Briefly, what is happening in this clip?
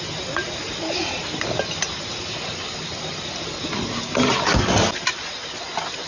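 Steady chorus of insects chirping.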